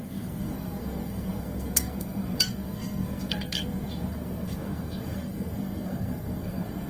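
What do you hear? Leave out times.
Hand hammer peening a hot rivet that joins a copper spatula blade to a steel handle on a steel vise. A few scattered metal clinks come first as the parts are set in place.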